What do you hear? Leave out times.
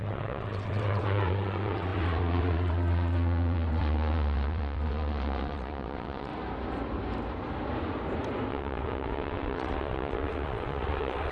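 Four-engine C-130 Hercules turboprop passing overhead.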